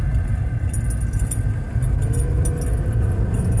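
Inside the cabin of a Jeep Wrangler Rubicon under way: the 3.6-litre V6 and road noise make a steady low rumble, with a faint engine note coming up in the second half and light high ticks of cabin rattles.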